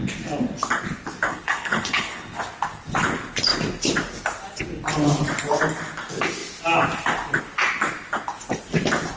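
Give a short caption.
Table tennis rallies: a plastic ball clicking sharply off the bats and the table in quick, irregular runs of strikes, with short pauses between points.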